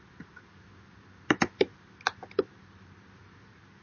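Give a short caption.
Typing on a computer keyboard: faint, sharp key clicks, some single and some in quick clusters, with pauses between them.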